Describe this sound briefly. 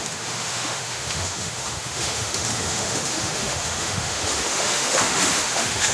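Small sea waves washing and lapping against shoreline rocks, a steady wash of water, with wind buffeting the microphone.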